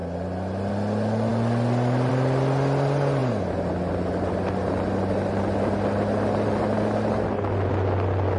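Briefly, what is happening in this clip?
1998 Chevrolet Lumina LTZ's V6 running through 18-inch Cherry Bomb glasspack mufflers while the car accelerates.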